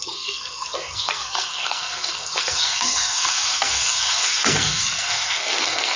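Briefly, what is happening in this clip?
Golgappa puris deep-frying in hot ghee in a kadai.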